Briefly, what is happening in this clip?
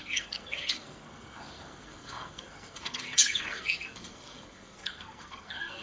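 Budgerigars chattering.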